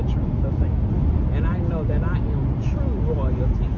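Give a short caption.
Steady low road and engine rumble inside a moving car's cabin, with a woman's voice heard over it at intervals.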